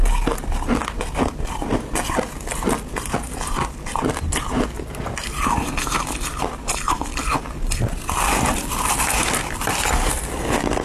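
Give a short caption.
Refrozen crushed ice being scooped and scraped with a metal spoon from a tray and crunched between the teeth: a dense, continuous run of crackling clicks.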